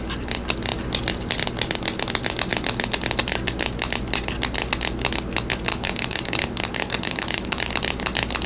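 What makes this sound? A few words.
tapping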